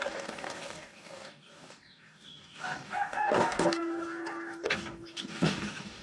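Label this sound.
rooster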